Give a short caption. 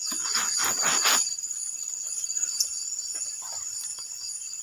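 Night insect chorus of crickets, a steady high-pitched chirring with a fast pulse.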